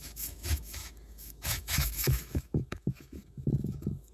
Sound effects > Objects / House appliances
FOODCook-Samsung Galaxy Smartphone, CU Lemon, Slice Nicholas Judy TDC
A lemon being sliced.